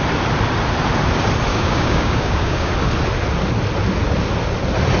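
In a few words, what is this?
ambient noise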